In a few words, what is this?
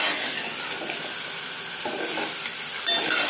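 frying food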